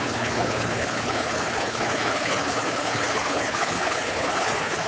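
Steady background noise, an even hiss with a faint low hum, unchanging throughout.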